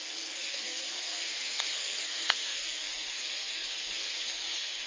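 Grand Vapor Trident dual-coil dripping atomizer hissing steadily through one long draw as the coils vaporize e-liquid, with a couple of faint pops about two seconds in; the hiss cuts off suddenly near the end.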